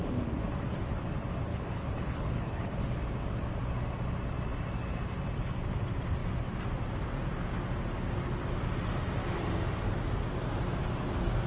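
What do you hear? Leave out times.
Steady car noise: an engine running under a low rumble.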